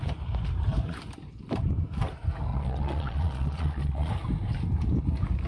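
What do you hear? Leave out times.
Water splashing and sloshing around a small fishing boat as the net is worked, with frequent short knocks over a steady low rumble.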